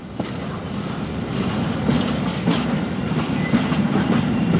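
A train running on the rails: a steady rumble that slowly grows louder, with a few wheel clacks over the rail joints.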